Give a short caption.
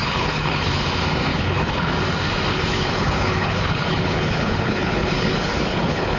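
Airbus A320-214's CFM56 jet engines running steadily as the airliner rolls out along the runway after touchdown: an even rush with faint thin whining tones, no surge or fade.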